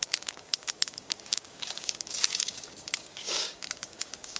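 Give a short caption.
Small wood campfire of split kindling crackling.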